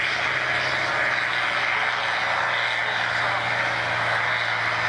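Large farm tractor's diesel engine running hard and steady under load while it pulls a weight sled in a tractor pull.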